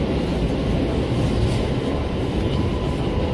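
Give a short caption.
Train running on rails: a steady rumble of wheels on track with a few sharp clacks over rail joints, as a train car passes close alongside.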